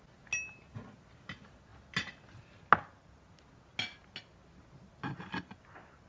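Tableware clatter: a large knife knocking and scraping on a metal roasting tray and a plate while roasted ribs are carved, with clinks of glass and cutlery. A string of sharp clicks, one ringing clink near the start, the loudest about two and a half seconds in and a quick run of them near the end.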